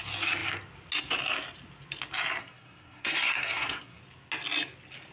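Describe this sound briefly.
A metal spoon stirring a simmering fish curry, scraping and knocking against the pot in short, irregular strokes.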